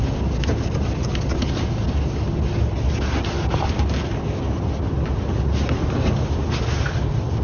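A lemon being rubbed back and forth over a plastic headlight lens, a steady scrubbing as the lens is cleaned of its haze.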